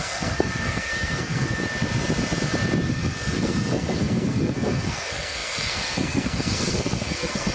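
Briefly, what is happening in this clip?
A Turkish Airlines jet airliner's engines running as it rolls along the ground.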